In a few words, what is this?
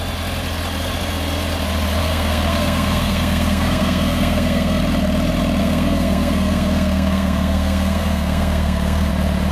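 motorcycle engine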